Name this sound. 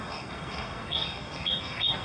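chirping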